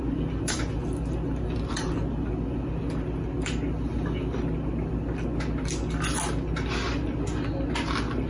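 Close-up eating sounds: chewing, with scattered short, wet mouth clicks and smacks, over a faint steady low hum.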